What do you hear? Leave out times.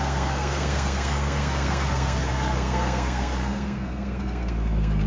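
Off-road 4x4 driving over rough ground: a steady engine drone under a loud, even hiss.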